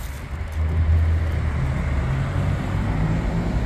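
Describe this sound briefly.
Traffic noise.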